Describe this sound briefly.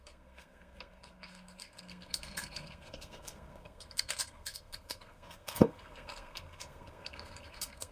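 Small metal parts and hand tools clicking, clinking and scraping as the idle speed control valve is worked off a Toyota 4A-GE throttle body. Scattered light clicks.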